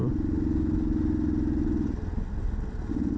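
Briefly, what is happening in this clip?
Mondial RX3i Evo's single-cylinder engine stumbling as the fuel tank runs dry.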